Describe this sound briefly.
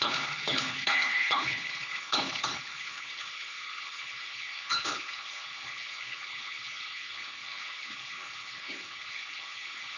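Blood cockles in a bubbling sauce in a wok.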